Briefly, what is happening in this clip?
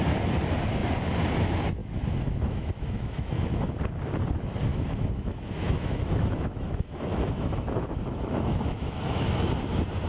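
Waterfall pouring over a wide rock ledge: a loud, steady rush.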